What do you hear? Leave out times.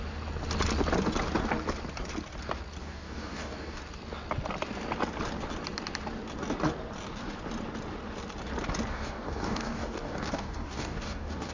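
2021 Scott Genius 950 full-suspension mountain bike ridden along a dirt trail: a steady low rumble of tyres rolling and air on the camera, with frequent clicks and rattles from the chain and bike over bumps.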